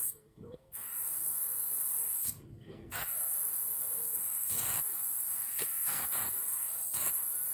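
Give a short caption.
Airbrush hissing steadily as it sprays white paint onto a crankbait lure.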